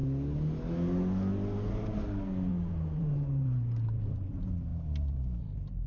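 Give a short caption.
BMW E46 320i's straight-six running through a loud exhaust while driving, the engine note climbing and falling as it pulls through the revs and shifts.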